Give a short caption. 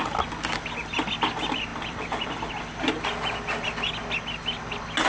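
Ducklings peeping, many short high calls repeated over and over, with a couple of brief knocks or rattles.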